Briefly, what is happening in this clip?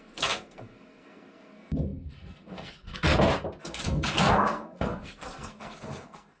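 Thin embossed aluminum jacketing sheet being handled and laid on a wooden bench, flexing and rustling with knocks and clatters.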